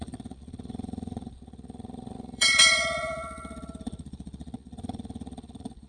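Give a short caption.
Off-road trail motorcycles running at idle.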